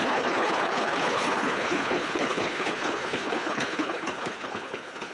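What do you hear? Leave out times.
Heritage passenger carriages rolling past on the track, their wheels clicking over the rail joints. The rumble fades as the train moves away.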